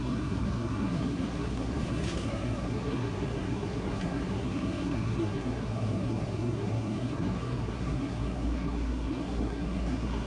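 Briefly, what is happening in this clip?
Steady drone of running machinery, low and even.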